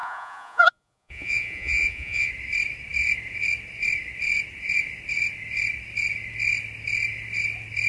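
Cricket chirping in an even rhythm, about three chirps a second, over a faint low hum. It starts about a second in and stops just before the end.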